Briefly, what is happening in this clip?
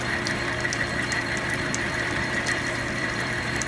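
Logan 10-inch lathe running steadily under power feed as a high-speed-steel boring bar cuts inside an aluminum bore, a constant hum with a steady higher ring that stays unchanged.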